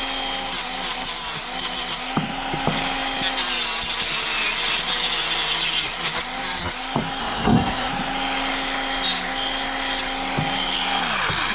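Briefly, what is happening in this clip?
Small high-speed electric power tool working wood, its motor whine dipping in pitch now and then as it is pressed into the work.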